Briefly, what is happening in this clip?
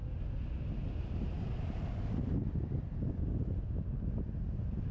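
Airflow rushing over a wing-mounted camera's microphone on a hang glider in flight, a steady low buffeting wind noise. A faint whistle wavers slowly in pitch under the rush.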